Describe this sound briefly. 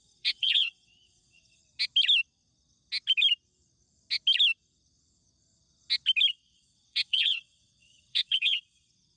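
Sooty-headed bulbul singing.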